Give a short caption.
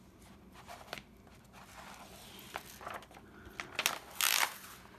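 Protective cover film being peeled back off the sticky adhesive of a diamond painting canvas.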